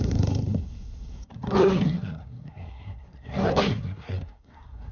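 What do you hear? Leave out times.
Leopard growling low.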